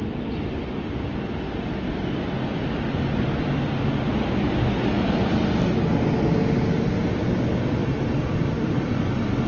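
Deutsche Bahn Intercity coaches rolling along the platform: a steady rumble of wheels on rails that grows gradually louder.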